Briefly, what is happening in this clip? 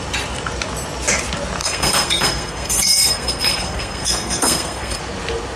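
Kitchen clatter over a low steady hum: scattered short knocks and clicks.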